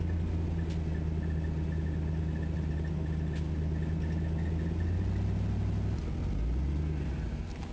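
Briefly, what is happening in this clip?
GM 5.3-litre Vortec V8 with Cherry Bomb dual exhaust, heard from inside the cabin of the rear-engined Beetle while driving.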